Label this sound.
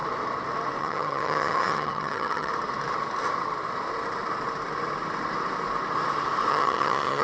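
scooter engine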